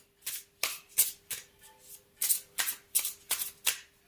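A deck of tarot cards being shuffled by hand: a quick, irregular run of about a dozen short, crisp strokes of card against card.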